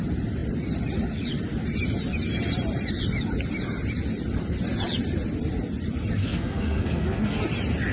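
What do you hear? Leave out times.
Birds chirping.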